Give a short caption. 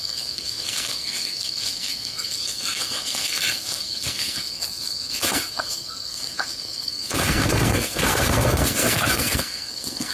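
Steady high-pitched trilling of insects, with a few faint short chirps.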